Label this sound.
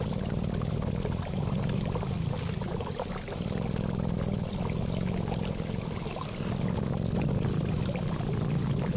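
water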